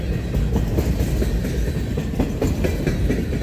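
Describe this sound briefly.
Freight cars (tank cars, boxcars and covered hoppers) rolling past close by: a loud, steady rumble of steel wheels on the rails with the clickety-clack of wheels over rail joints.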